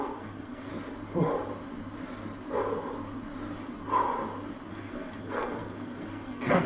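A man breathing hard from pedalling an exercise bike, a puffing breath about every second and a half. A low steady hum runs underneath.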